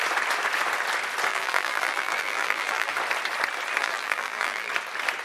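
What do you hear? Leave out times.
Audience applauding: dense, steady clapping.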